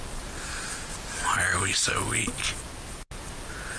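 A person's voice speaking softly for about a second, near the middle, with a brief cut-out of all sound near the end.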